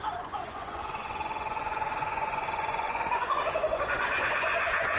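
Laughing kookaburras calling: a rapid rolling chuckle that builds, then breaks into a loud chorus of several birds laughing together about four seconds in.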